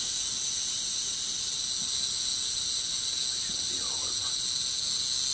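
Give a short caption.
Eastern diamondback rattlesnake rattling its tail: a loud, steady, high dry buzz that goes on without a break.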